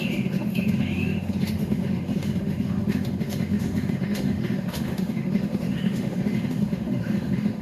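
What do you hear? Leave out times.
Water from a garden hose pouring steadily into a septic pump tank, a continuous low rushing as the tank fills.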